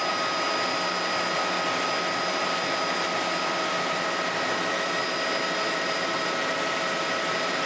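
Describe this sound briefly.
Helicopter in steady flight heard from inside the cabin: a constant loud drone of engine and rotor, with several steady high whining tones held throughout.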